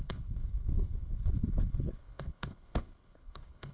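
Boxing-gloved punches landing on a post of stacked car tyres: a string of about seven sharp smacks, some in quick pairs, the hardest about three seconds in. A low rumble sits under the first two seconds.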